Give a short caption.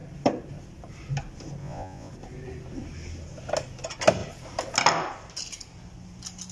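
Scattered clicks, scrapes and light metallic clinks from a screwdriver and hands working on a partly dismantled HP LaserJet 1320 laser printer, a sheet-metal bracket being handled and lifted out of the frame.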